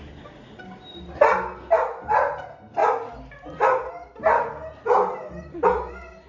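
Golden retriever puppy barking in a string of short barks, about two a second, starting about a second in.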